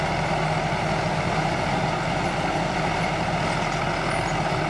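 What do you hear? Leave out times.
Tracked rice combine harvester running steadily under load as it cuts and threshes rice: its engine and threshing machinery make an even, unbroken hum with several held tones.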